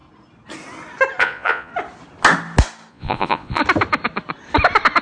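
A man laughing, then two sharp knocks as the phone or camera is handled, then a voice coming through a phone's loudspeaker in quick bursts, thin and cut off at the top like telephone audio.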